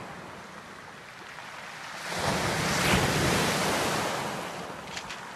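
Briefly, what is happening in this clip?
Small lake waves breaking and washing over a pebble beach.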